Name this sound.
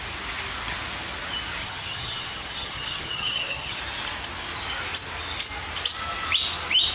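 bird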